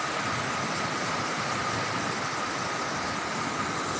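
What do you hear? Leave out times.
Swollen river in flood rushing past, a steady, even rush of churning water.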